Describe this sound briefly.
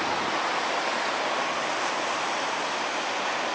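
Pacific surf washing steadily onto a rocky beach.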